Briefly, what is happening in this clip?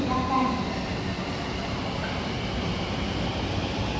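Thunderbird limited express electric train pulling away at low speed.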